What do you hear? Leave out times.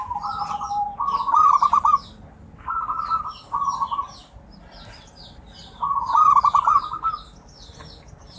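Zebra dove (perkutut) cooing.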